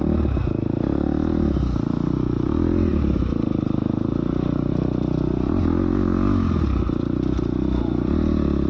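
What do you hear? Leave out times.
Enduro dirt bike engine running hard while the bike is ridden, its pitch rising and falling over and over with the throttle.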